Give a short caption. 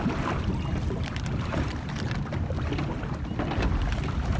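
Water lapping against the hull of a small fishing boat, with a low rumble and scattered light knocks and clicks.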